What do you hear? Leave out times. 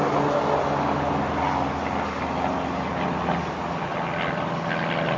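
1957 Ford Thunderbird's 312 cubic-inch V8 idling steadily.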